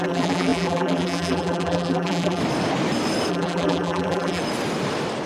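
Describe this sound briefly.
CN mixed freight train of autorack cars passing close by at speed: a loud, steady rolling noise of steel wheels on rail that echoes.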